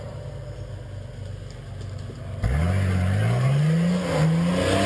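Off-road competition 4x4's engine running at low revs under load on a steep dirt climb, then revved hard about two and a half seconds in, its pitch climbing, dipping briefly and climbing again.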